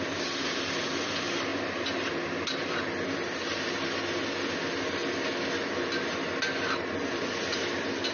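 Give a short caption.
Sliced bitter gourd and tomato sizzling as they are stir-fried in a wok, with a metal spatula scraping and clinking against the pan now and then.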